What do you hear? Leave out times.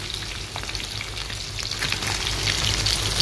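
Meat pieces deep-frying in hot oil in a pan, a steady crackling sizzle with many small pops.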